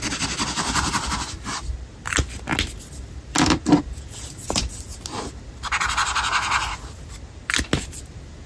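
Pen tips scratching across thin notepad paper as zigzag test scribbles are drawn, first with a fine pen, then with a thicker black marker. Several sharp clicks and taps come between the strokes as pens are handled.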